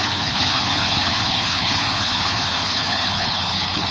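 Massey Ferguson 135 tractor engine idling steadily while it stands with a heavily overloaded trolley.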